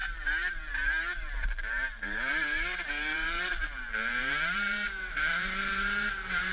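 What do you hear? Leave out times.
KTM EXC 125 two-stroke single-cylinder enduro engine heard on board while riding.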